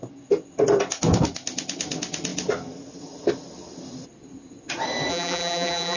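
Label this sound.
gas stove igniter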